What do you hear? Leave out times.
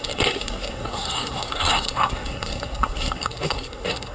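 Mountainboard wheels rolling over concrete: a low rumble broken by scattered clicks and knocks.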